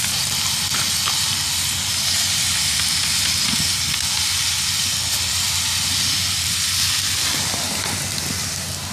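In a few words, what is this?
burger sizzling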